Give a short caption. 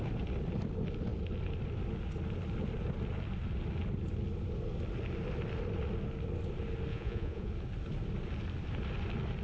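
Wind rumbling on the microphone while riding a gravel bike at speed: a loud, steady rumble.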